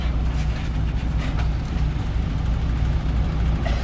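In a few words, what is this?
truck engine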